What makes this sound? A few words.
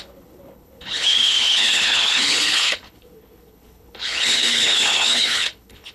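cordless drill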